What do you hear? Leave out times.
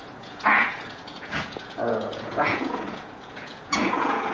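Small dog giving short, sharp play barks, about six in quick succession.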